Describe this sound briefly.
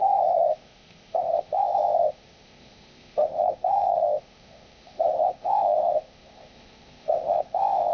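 Spotted dove cooing.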